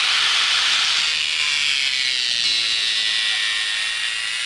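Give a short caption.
Angle grinder cutting metal, throwing sparks: a loud hissing whine whose pitch sags slightly under load.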